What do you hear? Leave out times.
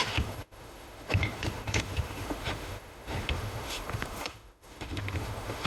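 SDS Max clay spade bit being pushed and twisted into a demolition hammer's chuck: a string of metal clicks and knocks with some scraping.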